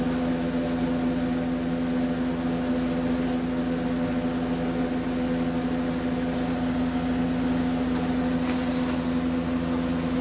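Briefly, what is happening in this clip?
Formech vacuum-forming machine running with a steady, even machine hum.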